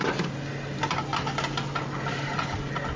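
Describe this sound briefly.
Wooden spatula scraping and knocking against a nonstick frying pan while scrambled eggs are scooped out, a run of short, irregular scrapes and taps.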